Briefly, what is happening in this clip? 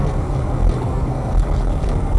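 Car's engine and tyre noise heard from inside the cabin while driving: a steady deep rumble.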